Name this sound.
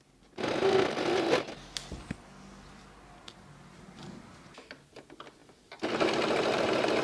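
sewing machine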